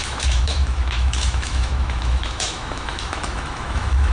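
A plastic piping bag crinkling and crackling in small irregular clicks as whipped cream is squeezed out, over a low rumble.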